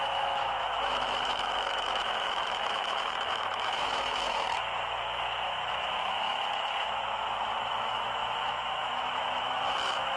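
Loud, steady rush of wind over a small mounted camera's microphone while riding at road speed, with an engine drone underneath that drifts slightly in pitch. A short bump is heard about nine and a half seconds in.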